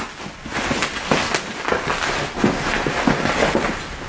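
Plastic bubble wrap crinkling and crackling in irregular clicks as it is handled and pulled off a cardboard parcel.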